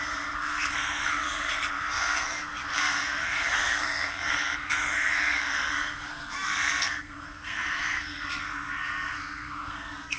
Luttons, UK - crows and rook soundscape ...
Crows and rooks soundscape ... flock flying over then spiralling away ... open lavalier mics on clothes pegs clipped to sandwich box parked on field boundary ... background noise ...
Malton, UK, 2 December 2016